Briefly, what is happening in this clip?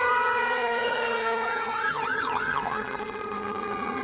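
Emergency vehicle sirens wailing loudly, several at once.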